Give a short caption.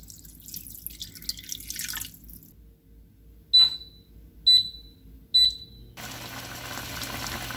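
A kitchen knife chopping an onion on a wooden cutting board.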